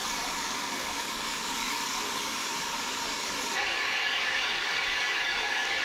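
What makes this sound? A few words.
steam locomotive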